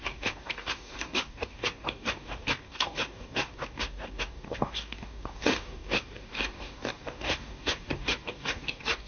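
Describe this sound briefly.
A man chewing mouthfuls of rice and curry close to the microphone.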